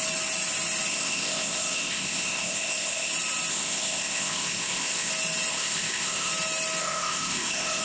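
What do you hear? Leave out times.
Steady loud whine and rushing noise of jet aircraft on the apron.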